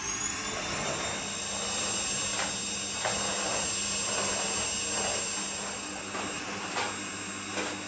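Bagless canister vacuum cleaner switched on at its foot pedal, its motor whine rising as it spins up, then running steadily. A few light knocks come from the nozzle being worked over the floor.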